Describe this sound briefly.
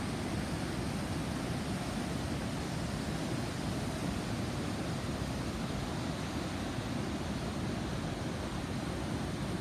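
Steady rushing of a large waterfall, the Lower Falls of the Yellowstone River, a constant heavy wash of falling water with no pauses.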